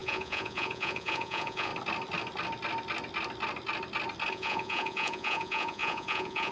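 Volkswagen generator being run as a motor off a battery, turning slowly with an even pulsing whir of about five beats a second over a steady hum. It spins far slower than it should and draws heavily on the battery, which the owner takes for an internal short.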